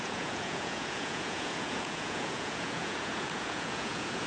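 Steady rushing of water released from outlets in a dam spillway, pouring down the concrete face and churning into the river below.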